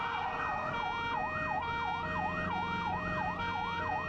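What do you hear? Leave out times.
Ambulance siren sounding continuously in a fast rising-and-falling yelp during an emergency run, heard from inside the ambulance cab over engine and road noise.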